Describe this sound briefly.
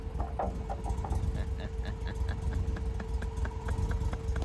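A farm utility vehicle's engine running with a low rumble and a constant hum.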